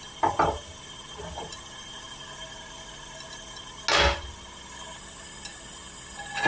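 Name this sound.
frying noodles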